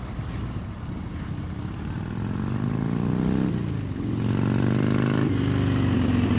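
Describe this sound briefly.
Engines of 1950s American sedans running as the cars drive slowly past.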